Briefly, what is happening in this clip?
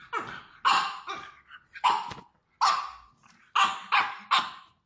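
A dog barking.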